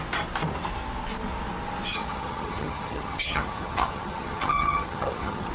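Wood lathe running with a steady whir while its tool rest is moved and locked: scattered metal clicks and clinks, with two short ringing squeaks, one about two seconds in and one about four and a half seconds in.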